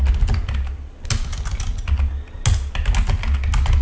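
Typing on a computer keyboard: an irregular run of key clicks with dull thuds underneath, two keystrokes landing harder than the rest, one a little over a second in and one near three seconds.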